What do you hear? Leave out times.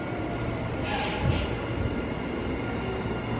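Kintetsu electric commuter trains.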